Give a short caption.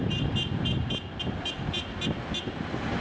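Vehicle horns honking in a series of long blasts, over the steady rumble and wind of a moving road vehicle.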